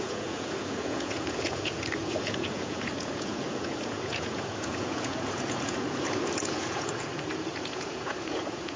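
Cats crunching dry food: many small, crisp, irregular clicks, with a denser cluster about six seconds in, over a steady low background hum.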